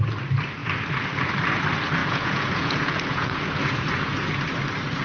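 Legislators applauding: a steady, dense clapping sound with a few sharper claps standing out.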